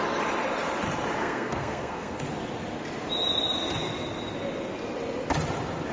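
Steady reverberant hubbub of a sports hall during a volleyball match. A thin high whistle-like tone lasts about a second midway, and a single sharp thump of the ball comes near the end.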